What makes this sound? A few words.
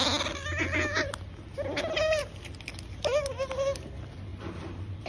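otter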